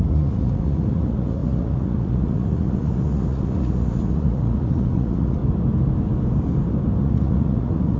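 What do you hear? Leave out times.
Car cabin noise while driving.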